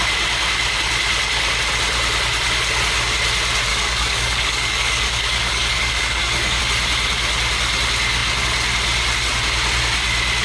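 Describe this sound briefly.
Battery-powered homemade magnet crankshaft machine running, its small 12 V electric motor and spinning parts giving a steady high whine over a low hum.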